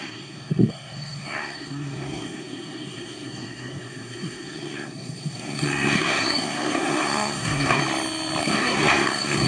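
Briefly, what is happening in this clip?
Outrage Fusion 50 radio-controlled helicopter flying 3D aerobatics: a steady high whine under the whoosh of the rotor blades, its pitch rising and falling with each manoeuvre.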